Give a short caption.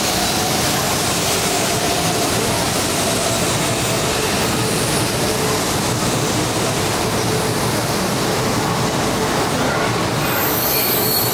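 E4 series double-deck Shinkansen running slowly over the tracks with a steady rumble of wheels and running gear.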